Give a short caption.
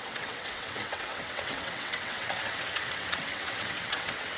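OO gauge model trains running on layout track: a steady rolling clatter of wheels on the rails with a faint wavering motor whine.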